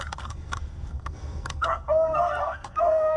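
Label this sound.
dog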